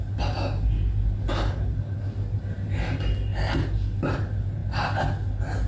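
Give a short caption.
A man's breathing while he signs.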